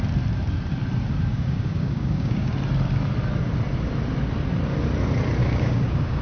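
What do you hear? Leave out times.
Street traffic: motorcycle and tricycle engines running and passing by over a steady road rumble.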